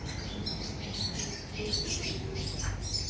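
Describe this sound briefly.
Small birds chirping repeatedly in short, high calls over a steady low rumble.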